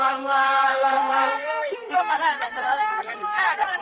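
A group of voices chanting together on a long held note, which breaks off about halfway through into several people talking at once.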